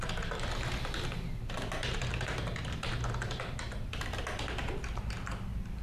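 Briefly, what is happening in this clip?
Typing on a computer keyboard.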